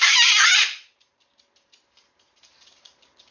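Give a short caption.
Moluccan cockatoo screaming.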